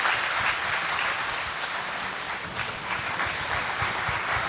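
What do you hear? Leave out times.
An audience applauding.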